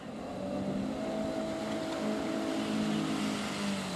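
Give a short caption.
A four-wheel drive's engine running as the vehicle wades through a deep river crossing.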